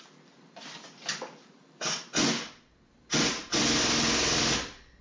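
Pneumatic impact wrench hammering: a few short blips about two seconds in, then a burst of about a second, and another starting near the end. It is driving the screw of a ball joint press to push a new wheel stud into the wheel hub.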